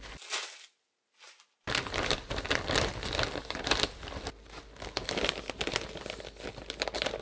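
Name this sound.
plastic bag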